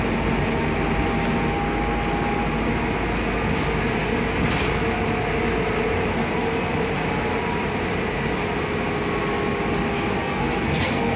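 Steady cabin noise inside a moving Scania articulated bus: engine and road rumble with a constant hum. Two brief clicks or rattles come about four and a half and ten and a half seconds in.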